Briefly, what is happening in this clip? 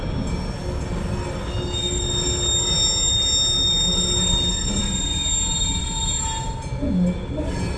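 Freight train of covered hopper wagons rolling past, wheels rumbling on the rails.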